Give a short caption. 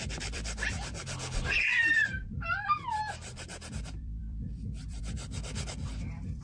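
Hand nail file rubbing over the tip of an acrylic nail in rapid, even strokes, rounding and shaping the nail.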